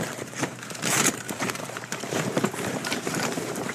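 Rustling and crackling of cloth and a bag being rummaged through by hand: an irregular run of short scraping, crinkling strokes.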